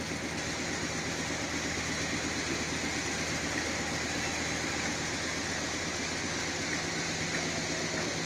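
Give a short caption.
Sawmill machinery running steadily, an engine with a constant hum that does not change in level or pitch.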